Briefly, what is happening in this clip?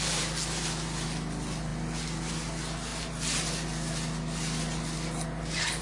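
Soft, intermittent rustling of fabric and lace being handled, a few brief rustles over a steady low hum.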